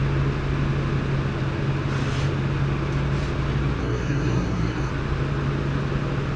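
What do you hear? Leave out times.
Steady low mechanical hum with a background hiss, and a few faint light clicks.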